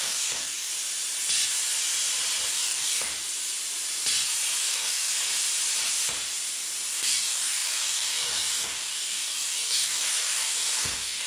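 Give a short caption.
Plasma cutter cutting slots in steel: a loud, steady hiss of the arc and air jet, broken by brief pauses with short sharp clicks as the cut stops and starts again.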